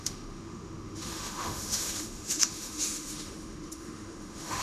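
Metal spoon spreading thick meat sauce over lasagna sheets in a frying pan: soft wet squishing and scraping, with a sharp tap about two seconds in, over a steady low hum.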